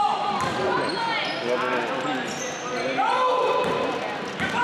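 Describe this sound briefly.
A basketball bouncing on a hardwood gym floor as the players dribble and pass, with voices echoing through the large gym.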